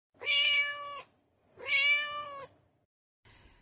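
A domestic cat meowing twice: two drawn-out, even-pitched meows of just under a second each, about half a second apart.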